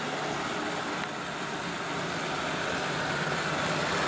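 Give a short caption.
Robot vacuum cleaner running, a steady motor-and-brush whir over a low hum.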